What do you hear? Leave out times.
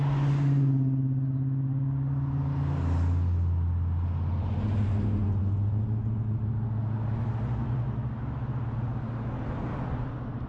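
A line of cars driving past close by, about six in turn, each one a swell of tyre noise over the low, steady running of the engines.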